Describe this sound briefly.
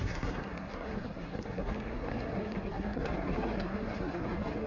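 Mountain bike ridden along a dirt singletrack trail: a steady rush of tyre and wind noise with frequent rattles and knocks from the bike over bumps.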